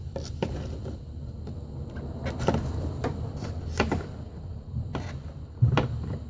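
Irregular light clicks and taps of needle-nose pliers against the plastic radiator fan shroud while a clip is worked loose.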